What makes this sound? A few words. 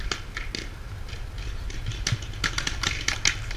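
paintball gun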